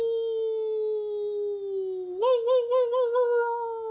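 A man's voice holding one long, droning vocal note in a mock meditation chant, slowly sinking in pitch. About two and a half seconds in, it breaks into a quick wavering warble for about a second, howl-like, then settles back to the steady note.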